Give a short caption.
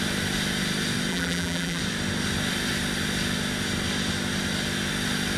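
Air-resistance rowing machine flywheels spinning under continuous rowing, a steady whir.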